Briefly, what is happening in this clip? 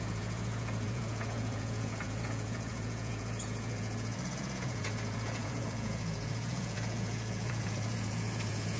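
Hanix H45A mini excavator's diesel engine running steadily as it works the arm and bucket in wet soil.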